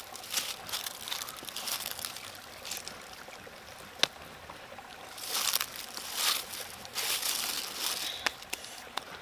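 Dry leaves crackling and rustling as someone shifts among them, with a few sharp clicks of clay pots set down on the stones, the loudest about three and a half seconds in. A stream trickles faintly underneath.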